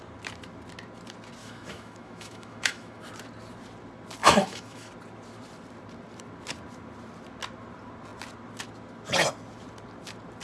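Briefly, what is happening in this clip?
A deck of tarot cards being shuffled by hand: scattered soft clicks and slaps of the cards.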